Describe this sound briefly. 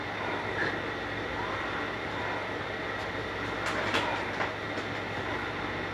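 Spirit box sweeping radio stations.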